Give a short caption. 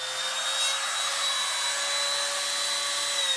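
Ryobi MTR-42 trim router running at full speed and routing a groove along a softwood board: a steady high whine with the hiss of the bit cutting wood.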